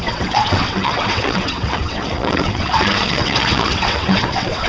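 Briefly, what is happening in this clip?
Water splashing and sloshing around a boat's hull as the boat is moved through a shallow creek.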